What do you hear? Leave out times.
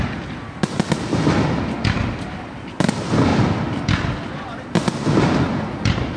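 Aerial firework shells bursting overhead in a long series, each boom echoing.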